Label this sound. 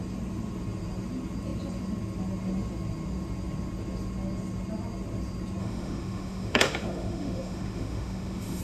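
hairspray can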